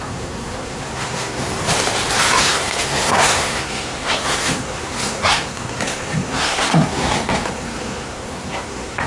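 Wooden peg-solitaire boards handled and shifted across a plastic tablecloth, rustling with irregular knocks. Near the end come a few short, sharp clicks of pegs being touched and set in their holes.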